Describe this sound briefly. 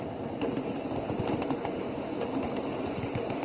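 Ride-on miniature railway train running along the track: a steady rumble of the wheels and running gear on the rails, with occasional faint clicks.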